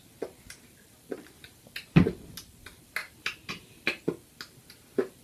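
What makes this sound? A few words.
tulle fabric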